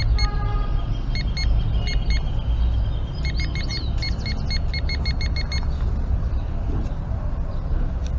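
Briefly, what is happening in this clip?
Handheld metal-detecting pinpointer beeping in quick runs of short, even high pulses that start and stop several times as its tip is worked through the soil, signalling a small metal target in the hole. A steady low rumble runs underneath.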